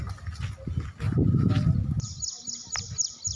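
Low rumble on the microphone through the first half, then a bird's rapid high trill of short repeated notes, about seven a second, starting a little past halfway and running on.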